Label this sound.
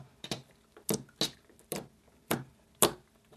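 slime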